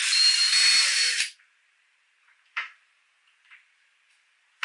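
Cordless drill running at speed, boring a pilot hole into a laminated fir board, with a steady high motor whine; it stops about one and a half seconds in. Then two short, sharp clicks, one near the middle and one just before the end.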